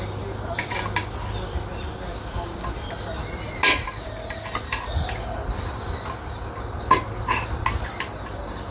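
Small metal paint tins clinking as they are handled, with a sharp clank about three and a half seconds in and another about three seconds later, over a low steady hum.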